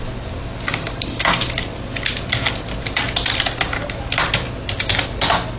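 Computer keyboard typing: a quick, irregular run of key clicks beginning about half a second in as a password is keyed in.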